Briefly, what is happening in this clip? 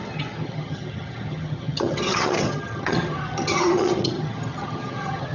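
A metal spoon scraping and stirring through thick meat curry in a metal pot, in two spells.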